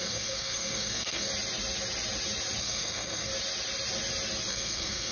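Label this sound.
food handling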